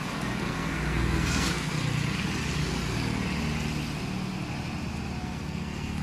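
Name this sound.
vehicle engine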